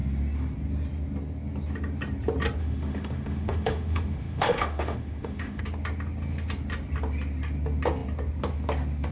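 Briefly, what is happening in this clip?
Metal parts clinking and knocking as a reverse gearbox, chain and sprockets are fitted.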